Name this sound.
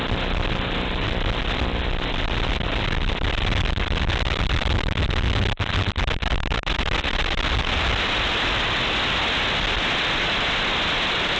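radio static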